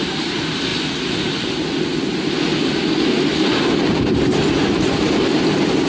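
Storm wind rushing in a steady noise that swells and grows louder around three and a half to four and a half seconds in.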